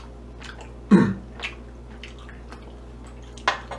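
A person chewing rice cake (tteok) close to the microphone: short wet clicks and smacks at irregular intervals, the loudest about a second in.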